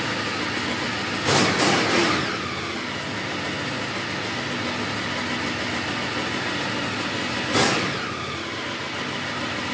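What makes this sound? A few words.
motorcycle engine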